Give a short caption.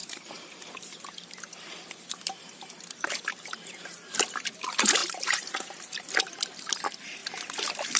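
Hands sloshing and squelching in a muddy, water-filled hole while groping for an eel, with irregular splashes, drips and trickles of water.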